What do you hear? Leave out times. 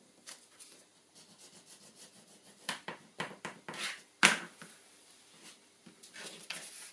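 Sheets of card paper being handled and folded by hand: intermittent rustling, sliding and small taps.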